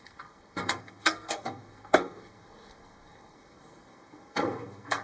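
Metal clanks and clicks of a swing-away rear spare-wheel carrier being swung shut and latched: a quick run of sharp knocks about half a second in, and another clunk near the end.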